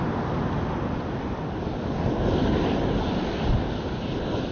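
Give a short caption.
Ocean surf washing up on the shore, with wind buffeting the microphone.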